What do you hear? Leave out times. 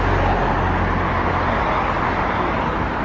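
Steady road traffic noise: a continuous rush of passing cars with a low hum underneath.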